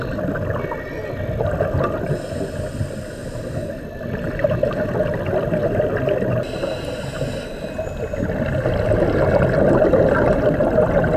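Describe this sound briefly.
Muffled underwater noise picked up by a camera in its waterproof housing.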